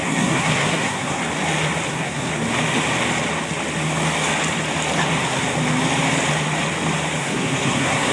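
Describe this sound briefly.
A boat under way: water rushing and splashing along the hull at the bow over a steady engine hum, with wind on the microphone.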